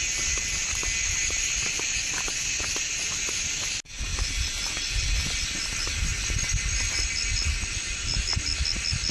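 Steady high-pitched insect chorus. After a brief break about three and a half seconds in, a rapid train of high chirps at about five a second joins it, over low irregular thumps of footsteps.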